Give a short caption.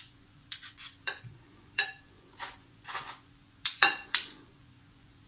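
Metal spoon clinking and scraping against a glass bowl and a spread tub as dabs of butter or margarine are put onto apple quarters. The clinks are short and irregular, a few of them ringing briefly.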